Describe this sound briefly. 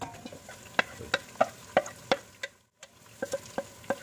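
Sliced onions sizzling in hot oil with garlic and ginger in a stainless steel pot, stirred with a wooden spoon.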